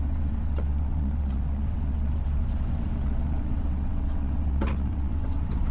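A fishing boat's engine running steadily with a low, even hum. A couple of brief knocks come near the end.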